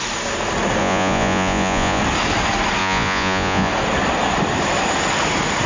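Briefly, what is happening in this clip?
Great Western Railway Class 165 diesel multiple unit running into the platform.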